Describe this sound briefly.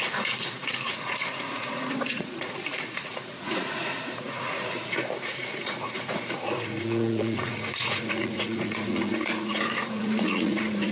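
Close-up chewing and biting of food, with irregular wet mouth clicks and soft crunches.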